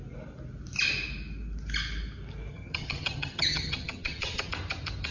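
Baby monkey crying: a shrill, falling squeal about a second in and a shorter cry at two seconds, then a rapid run of short, sharp squeaks for about two seconds.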